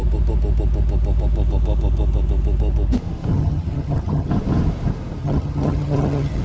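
Aston Martin Vantage F1 Edition's twin-turbo V8 idling steadily at the tailpipes in Sport Plus mode, a deep, even burble. About three seconds in the sound changes abruptly to a quieter, more uneven engine and road sound. Near the end it gives way to in-cabin driving noise.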